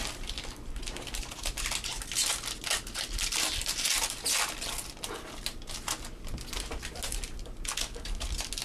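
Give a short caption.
Trading card packs and cards being handled: irregular crinkling and rustling of pack wrappers with short sharp flicks of cards.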